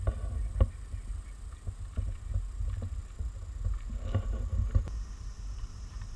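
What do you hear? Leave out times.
Dogs wading through shallow pond water.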